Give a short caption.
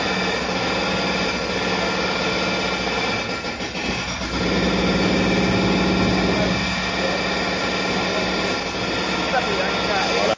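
Roadworks machinery engine running steadily, a constant mechanical drone with a low hum that drops out briefly a few times.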